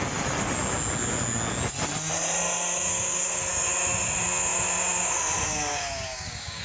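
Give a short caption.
Homemade circular saw, a high-RPM 775 motor driving a 110 mm blade, cutting through plywood with a loud whine that wavers as it bites.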